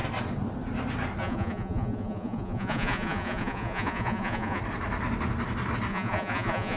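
Small handheld butane torch hissing quietly as it is passed over wet poured acrylic paint to pop air bubbles. The hiss thins out for about two seconds near the start, then returns.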